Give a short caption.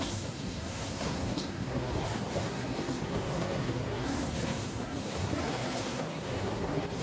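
Double-stack intermodal freight train rolling past close by: loud steady rumble of the well cars' wheels on the rails, with repeated clacks as the wheels cross rail joints.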